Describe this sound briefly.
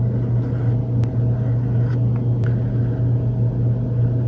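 Thread being drawn through the stitch holes of a leather knife sheath during hand stitching: a few short scratchy rasps, over a steady low hum.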